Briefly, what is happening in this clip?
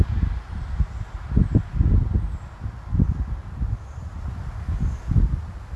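Wind buffeting an outdoor microphone.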